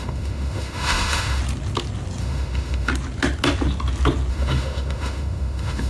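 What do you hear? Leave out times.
Gloved hands handling a figure box and its clear plastic outer case.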